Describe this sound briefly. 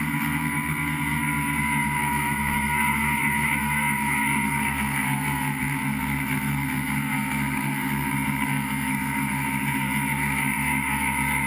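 Tricopter's electric motors and propellers whining steadily in flight.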